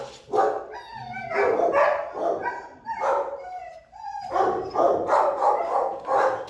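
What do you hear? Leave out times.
Dogs barking repeatedly.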